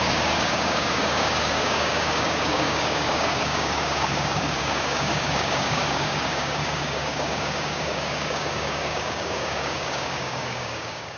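Hummer H1 engine running steadily, a low drone under a loud rushing noise, fading away near the end.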